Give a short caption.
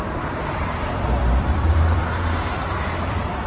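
Outdoor city-street ambience.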